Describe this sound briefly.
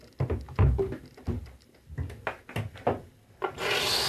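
Handheld bath shower spraying water in a steady hiss onto the plastic Kirby rug renovator head and the shampoo foam in the tub, rinsing it off.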